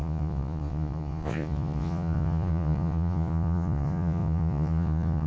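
Steady low rumble of a car engine running as the vehicle rolls slowly along a road.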